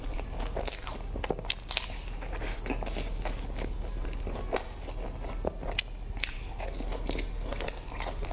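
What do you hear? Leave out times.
Close-miked biting and chewing of crumb-topped cream puffs: crackly crunches of the crust with many small clicks, over a low steady hum.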